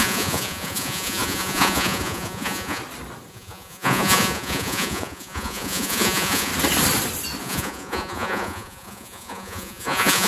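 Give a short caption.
Excavator demolishing a building's wall: crashing and cracking of breaking wood, metal and debris over the steady noise of the machine.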